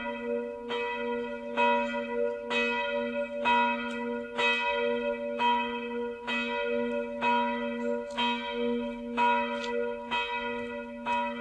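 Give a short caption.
Church bells cast by Karl Czudnochowsky in 1950, tuned g'–b'–c'', ringing a full peal of steady, overlapping strokes.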